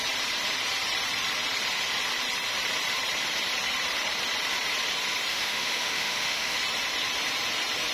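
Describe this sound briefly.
Band sawmill blade cutting lengthwise through a large mahogany log: a steady, unbroken sawing noise with a faint high whine, over the running machine.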